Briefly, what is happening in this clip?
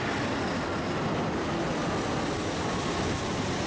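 Jet engines of a Vietnam Airlines Airbus A350, Rolls-Royce Trent XWB turbofans, on final approach with the landing gear down, passing low overhead.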